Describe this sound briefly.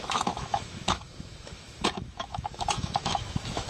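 Plastic in-use outlet cover clicking and knocking against the box and siding as it is fitted over the screws by hand: a string of irregular sharp clicks.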